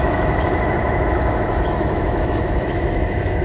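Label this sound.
RC truck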